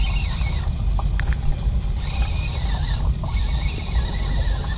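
Steady low rumble of wind and water around a small fishing boat at sea, with a faint wavering high tone over it and a single sharp click about one and a half seconds in.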